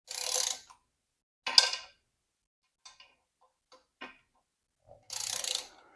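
Quarter-inch-drive torque wrench with an extension ratcheting in three short runs of rapid clicks, with a few faint ticks in between, as the propeller hub bolts are snugged up.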